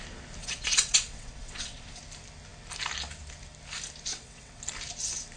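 A knife sawing through a lemon right at the microphone: a series of short, wet, squelching cuts, gross and gunky, the loudest about a second in. It is a foley stand-in for a blade cutting through flesh.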